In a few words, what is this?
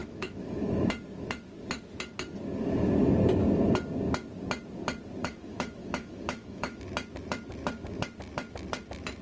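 hammer on anvil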